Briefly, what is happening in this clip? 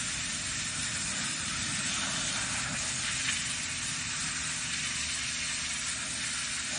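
Sun Joe SPX3000 electric pressure washer jetting water onto a clay bird bath's mosaic tile basin: a loud, steady hiss of the high-pressure spray with a low motor hum underneath.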